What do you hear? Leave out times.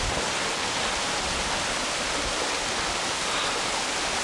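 Waterfall pouring down a rock face.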